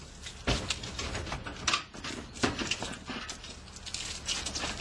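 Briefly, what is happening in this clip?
Irregular knocks and clatter of a magnetic appliance sack truck handling a white-goods appliance.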